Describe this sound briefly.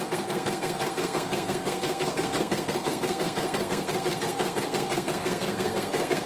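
CNY E900 computerized embroidery machine stitching a design: a fast, even needle clatter over a steady motor hum.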